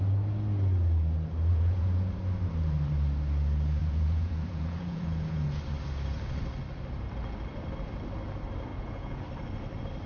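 A heavy vehicle's engine running close by in street traffic, a low drone that wavers and rises for about six seconds before easing into a steadier background hum with a faint high whine.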